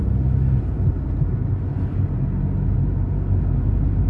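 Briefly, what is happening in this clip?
Car driving through city streets: steady engine and road rumble.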